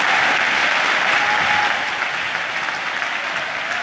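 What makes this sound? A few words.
audience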